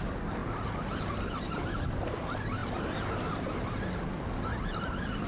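Wind buffeting the microphone over the steady wash of small waves lapping at the shoreline.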